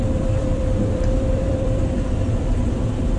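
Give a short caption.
Claas Lexion 460 combine harvester running steadily, heard from inside the cab: a deep, even rumble with a thin steady whine over it.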